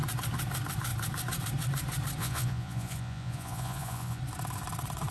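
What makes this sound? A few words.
tapping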